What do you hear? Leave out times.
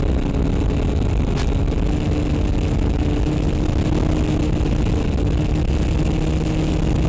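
Electric motor and propeller of an FPV model aircraft in flight, a steady whine over wind rushing across the onboard microphone.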